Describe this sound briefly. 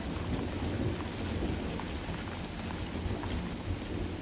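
Steady rain pattering onto puddles and wet ground.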